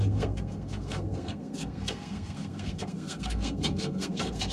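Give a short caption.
Old plastic blower-fan shrouds of an Onan 10 kW Quiet Diesel generator being worked by hand into the sheet-metal fan housing: scattered scrapes, rubs and small clicks of plastic on metal.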